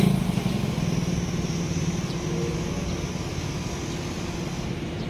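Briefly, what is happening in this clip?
Street traffic: motor vehicles running and passing on a city street, a steady hum of engines and tyres.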